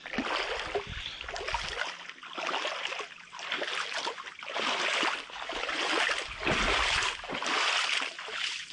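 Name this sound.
water splashing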